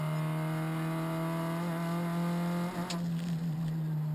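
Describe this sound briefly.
Rally Renault Clio RS four-cylinder engine heard from inside the cabin, pulling under load with the revs climbing gradually.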